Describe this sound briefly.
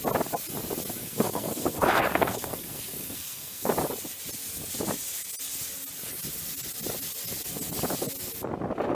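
Sandblaster gun spraying abrasive in a steady hiss onto a 1966 Mustang dash insert speaker cover.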